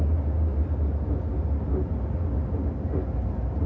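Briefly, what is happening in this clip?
Inside a Metro-Cammell M-Train car on the move.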